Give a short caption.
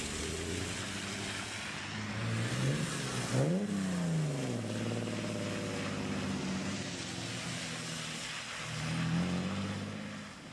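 BMW cars driving past one after another through standing water, engines running and tyres hissing and splashing through the puddles.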